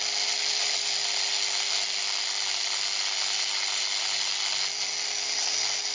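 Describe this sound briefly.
Handheld electric rotary tool running at high speed against a small metal part clamped in a vise, with a steady high whine and a hiss of grinding. Its pitch dips slightly now and then as it bites.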